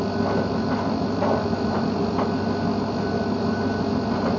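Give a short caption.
Blomberg WNF9448 front-loading washing machine running its wash, the drum turning the load with a steady motor hum and the churn of wet laundry.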